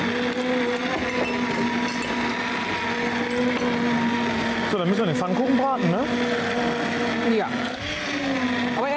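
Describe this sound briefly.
Hand-held immersion blender puréeing a pot of beetroot soup: a steady motor whine whose pitch dips and wavers.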